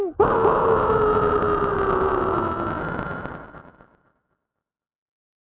Sound effects > Human sounds and actions
muffled scream
a scream i made with added echo and muffle
pain, scream, yell